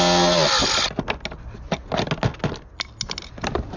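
Angle grinder cutting through rusted metal fixings with a steady whine and hiss; it is released about half a second in, its pitch falls as it winds down, and it has stopped by about a second in. Then a run of light knocks and clatters as the loosened plastic parts are handled.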